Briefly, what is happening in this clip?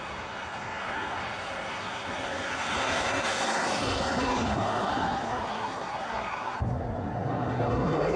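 Cars passing on a wet road, each pass a rising and fading swell of tyre hiss from the wet asphalt with a low engine hum underneath.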